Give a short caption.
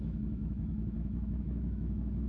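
ATV engines: one running steadily close by throughout.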